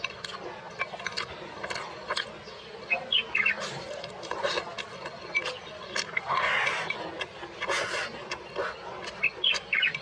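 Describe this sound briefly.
Close-up eating sounds: wet chewing and lip-smacking, sharp clicks of wooden chopsticks against a ceramic bowl, and a few bursts of slurping as rice and braised meat are shoveled from the bowl's rim into the mouth. A few short high bird chirps sound now and then.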